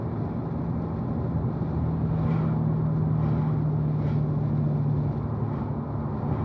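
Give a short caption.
2016 Chevrolet Corvette Z51's 6.2-litre LT1 V8 cruising steadily in fourth gear at about 2,000 rpm, a steady low drone over road and tyre noise, heard from inside the cabin.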